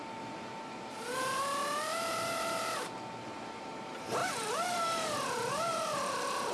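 Power wrench running in the clutch cover's mounting bolts: two runs of a couple of seconds each, a hissing whine that rises as the tool spins up, the second run dipping and wavering in pitch.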